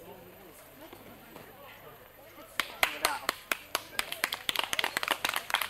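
A few people clapping in quick, uneven claps, starting about halfway through.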